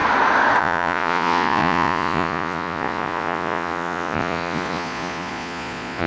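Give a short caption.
Distant fireworks going off in irregular sharp bangs, some in quick clusters, over the sound of passing street traffic that swells and fades as cars and a van go by.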